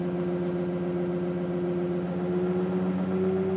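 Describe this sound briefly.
Pulsed DC stepper motor test rig running with a steady hum of several tones.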